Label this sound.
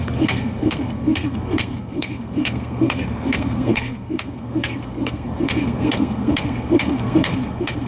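jump rope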